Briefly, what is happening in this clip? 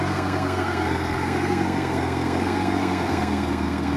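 GAZ-63 truck engine running under load as the truck pulls through bog mud, its pitch dropping and rising several times as the throttle changes.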